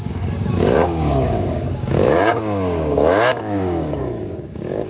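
Benelli motorcycle engine revved three times while standing still, each rev climbing quickly in pitch and falling back to idle.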